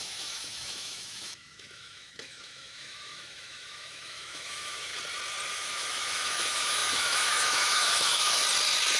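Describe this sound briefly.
Radio-controlled model snowcats running on their tracks through snow: the whine of small electric drive motors and gearboxes, wavering with the throttle, over the churn of tracks and blade in the snow.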